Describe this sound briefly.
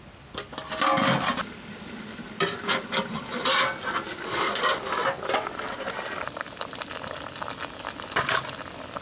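Steel wok and its metal lid knocking and clinking.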